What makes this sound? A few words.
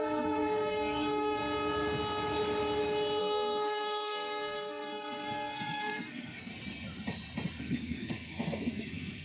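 train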